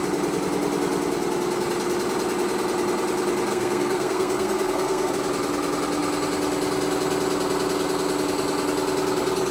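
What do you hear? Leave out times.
Electric mealworm sifting machine running steadily: a constant motor hum with a noisy mechanical clatter of the sieve and rollers over it.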